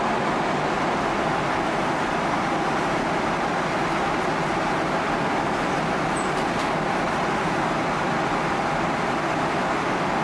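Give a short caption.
Steady cabin noise of a Boeing 777-300ER in cruise: the even rush of airflow and engines heard from inside the cabin.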